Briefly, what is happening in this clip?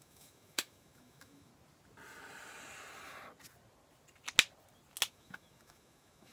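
Stationery on a desk.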